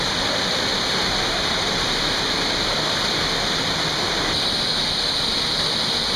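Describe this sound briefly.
Steady, even rush of creek water tumbling over rocks in a small cascade.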